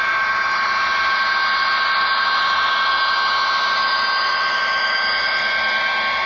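Model freight train rolling close past: a steady whir and hiss of the locomotive's motor and the cars' wheels on the rails, with a couple of steady high tones running through it.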